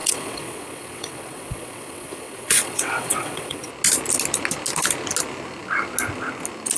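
Sparse keystrokes on a computer keyboard. A single sharp key click comes nearly three seconds in, then a scattered run of taps follows over the last five seconds.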